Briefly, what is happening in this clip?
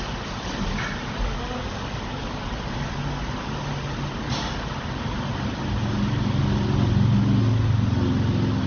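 Knocks and clicks on the windshield glass as wiper blades are fitted, heard muffled from inside the car cabin.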